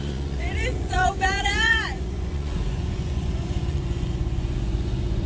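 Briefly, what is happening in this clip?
An older truck's engine and road noise heard from inside the cab, a steady low drone that grows gradually louder as it picks up speed.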